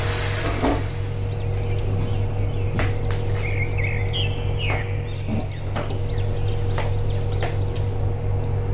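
Milk being poured into a frying pan of chicken filling, then a spoon stirring and clicking against the pan. Birds chirp in the background over a steady low hum.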